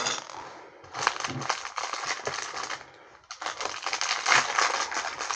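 Plastic parts bags crinkling as they are handled and rummaged through, in spells with short lulls about half a second in and again about three seconds in.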